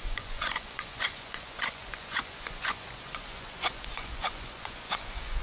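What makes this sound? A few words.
whittling knife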